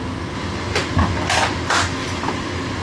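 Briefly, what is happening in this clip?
Steady mechanical hum of warehouse ventilation.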